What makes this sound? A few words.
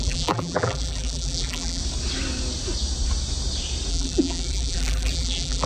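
insects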